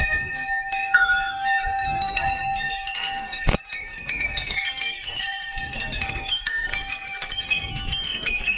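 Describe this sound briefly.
Many small metal temple bells hung along a path railing ringing one after another, their clear tones of different pitches overlapping and fading, with a few sharper clangs among them.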